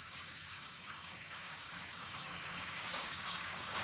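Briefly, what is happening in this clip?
Steady high-pitched insect chorus, with a few faint clicks and crinkles of a plastic water bottle being chewed by a young macaque.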